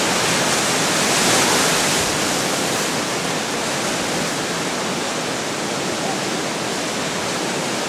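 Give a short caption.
Ocean surf.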